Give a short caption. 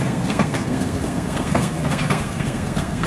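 Full-size passenger train passing close by, its coaches' wheels clattering steadily over the rail joints.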